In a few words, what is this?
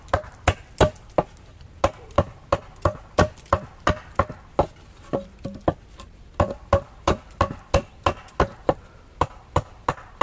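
hatchet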